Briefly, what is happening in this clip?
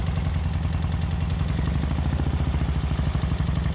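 Volkswagen air-cooled flat-four engine of a Baja Bug, fitted with twin Empi carburettors and twin cannon exhausts, idling steadily.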